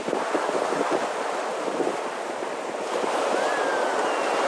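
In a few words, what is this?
ocean waves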